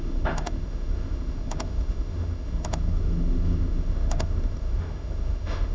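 Computer mouse clicking four times, roughly a second apart, each click a quick double tick of press and release, over a low steady hum.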